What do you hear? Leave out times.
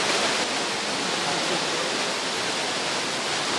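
Indoor waterfall: a steady rush of falling water.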